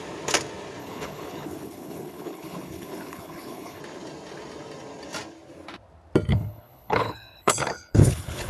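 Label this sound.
cooking pot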